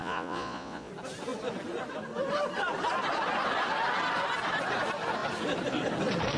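Several people laughing and chattering, with a short noisy burst near the end.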